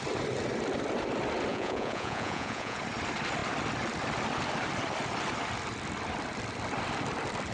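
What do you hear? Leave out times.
ATV engine running steadily as the quad is ridden along, with wind noise on the microphone.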